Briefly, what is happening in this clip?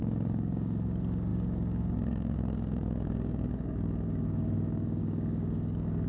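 Triumph Scrambler 1200 XC's 1200 cc parallel-twin engine running on the move, heard raw from the rider's seat. Its note holds steady.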